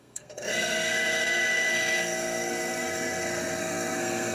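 A click as the new humidistat switches on, then a vintage Kenmore dehumidifier starts: its fan motor and R-22 refrigerant compressor come on together and run steadily. The sound is a little brighter for the first second or so, then settles.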